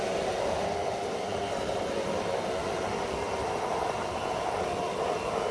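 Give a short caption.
Water-fed electric stone-grinding machine working a black granite slab: a steady motor hum with a grinding, splashing wash of water.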